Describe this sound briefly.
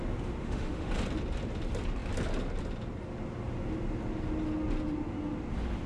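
Cabin noise of a moving articulated bus: a steady drone of engine, driveline and road, with engine tones that drift up and down as it speeds up and slows, and frequent short knocks and rattles.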